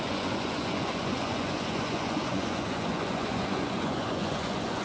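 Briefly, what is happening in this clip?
Muddy floodwater rushing down a wadi channel in spate, a loud steady rush of water.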